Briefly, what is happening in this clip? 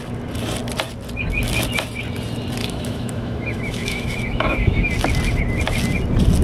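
Small knife chopping a garlic clove on a plastic cutting board.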